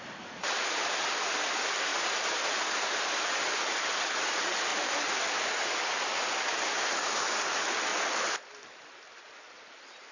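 Rushing water of a rocky mountain stream, a steady loud hiss. It comes in abruptly about half a second in and cuts off about eight and a half seconds in, leaving a much fainter flow of water.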